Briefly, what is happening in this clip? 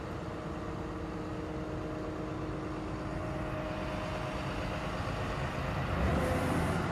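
Excavator engine and hydraulics running steadily as a screening bucket works.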